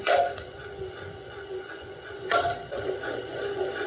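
Two hard sledgehammer blows on a scrap cast-iron engine block, about two seconds apart, each with a short metallic ring: the block being broken up for remelting.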